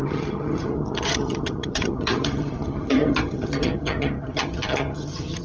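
Scattered clicks and knocks of metal hand tools and sockets being handled, the loudest knock about two and a half seconds in, over a steady low background hum.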